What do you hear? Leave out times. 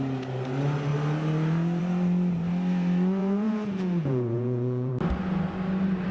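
Suzuki Swift GTi MK1's 1.3-litre twin-cam four-cylinder engine driven hard at racing revs, its pitch climbing and falling over and over as the throttle is opened and closed, with several sharp drops in between.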